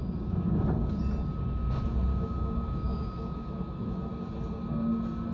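Alstom RegioCitadis tram running between stops, heard from inside the car: a steady rumble of wheels on rails with a thin high tone held throughout. A couple of short clicks come about a half and one and a half seconds in.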